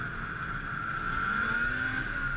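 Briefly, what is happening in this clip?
Snowmobile engine heard from the rider's own seat, running at speed.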